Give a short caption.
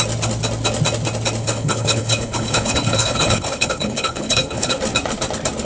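Wire balloon whisk beating a thick, creamy butter batter in a glass mixing bowl, its wires clicking rapidly and steadily against the glass.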